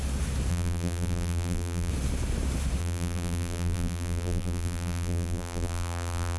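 Passenger ferry under way: a steady low engine drone, with wind buffeting the microphone and water rushing past the hull.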